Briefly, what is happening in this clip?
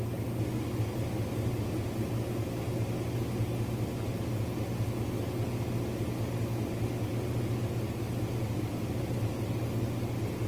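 Vehicle engine idling with a steady low hum.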